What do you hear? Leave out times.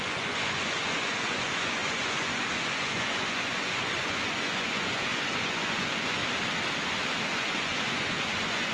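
A rain-swollen river in flood, its brown water rushing steadily past bridge piers and pouring over the bank edge. It makes a loud, continuous rush of water.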